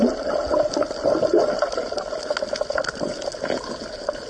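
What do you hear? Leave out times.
Underwater sound among coral.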